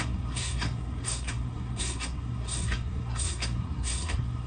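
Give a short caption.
Ratchet wrench turning a harmonic balancer installation tool to press the balancer onto the crankshaft of a Ford 7.3 L Godzilla V8.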